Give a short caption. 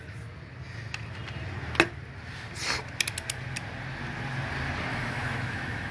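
Steady low background rumble.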